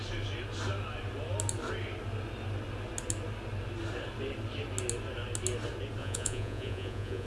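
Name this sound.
computer clicks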